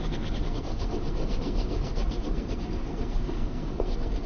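Wax crayon rubbing on paper in quick back-and-forth strokes, about eight to ten a second, as purple is coloured into a patch of the drawing. The sound is faint.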